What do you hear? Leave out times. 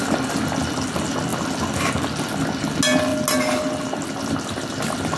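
Pot of coconut-milk mackerel rundown simmering on the stove, a steady bubbling hiss, with a couple of brief clicks from the metal spoon in the pot.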